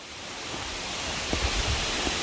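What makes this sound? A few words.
waterfall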